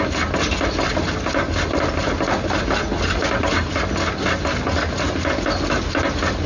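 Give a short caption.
Naked mole-rats moving about on loose bedding chips: irregular small clicks, taps and rustles over a steady low hum.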